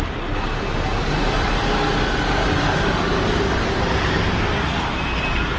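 Street traffic: cars driving past with engines running, over a steady rumble of road noise.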